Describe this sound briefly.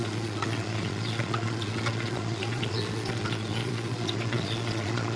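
Corn tortillas deep-frying in a wide pan of hot oil: a steady sizzle made of many small crackles and pops, with a few louder clicks along the way, over a constant low hum.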